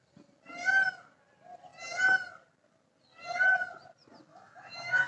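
Peafowl calling: five calls, each about half a second long, repeated roughly every second and a half.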